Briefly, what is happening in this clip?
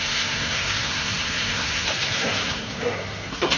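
Hardware counting and packing machine running: its vibratory bowl feeders hum steadily while metal parts such as screws and nails rattle through the bowls and chutes.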